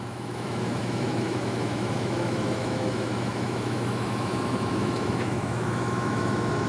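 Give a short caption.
Haier 5000 BTU window air conditioner running with its compressor on: a steady, quiet rush of fan air over a low hum.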